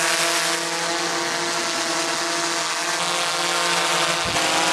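DJI Phantom 4 Pro quadcopter's propellers giving a steady, high whine, with an abrupt shift in pitch about four and a half seconds in.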